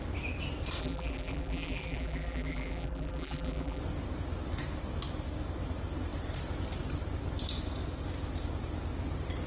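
Raw prawns being peeled by hand, with small clicks and crackles of shell breaking off and dropping into a stainless steel saucepan, over a steady low hum.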